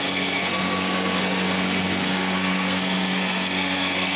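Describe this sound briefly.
Wood-Mizer LT70 Super Wide portable bandsaw mill running steadily on its onboard engine, with a constant hiss over the hum.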